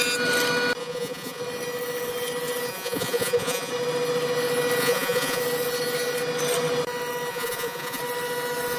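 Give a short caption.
Combination jointer and thickness planer running with a steady whine, its cutterhead planing wooden boards with a hiss of cutting. The sound of the cut changes abruptly several times as different boards go through.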